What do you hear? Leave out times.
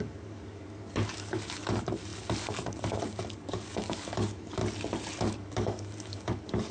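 Wet squishing and scraping of marinated chicken pieces in a gram-flour batter being mixed by hand in a steel bowl.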